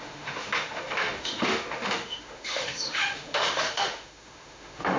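Kitchen clatter: an irregular run of sharp knocks and clinks from utensils and crockery, with a short lull a little after four seconds.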